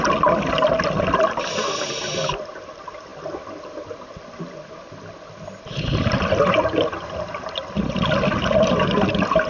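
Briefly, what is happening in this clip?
Scuba diver breathing through a regulator underwater.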